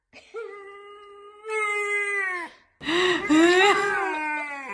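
A puppy lying on its back gives two long, drawn-out howling whines: the first held on one pitch before dropping away, the second wavering up and down.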